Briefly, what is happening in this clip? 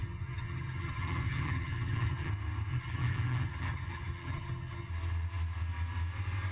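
SEAT Leon Supercopa race car's turbocharged four-cylinder engine under racing load, heard from inside the cabin. It is a steady, loud, low drone, with the revs rising and falling through the gears.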